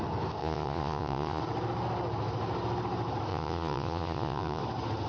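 Lifted Ford 4x4 mud truck's engine running loud and steady at low revs, with no revving or speech over it.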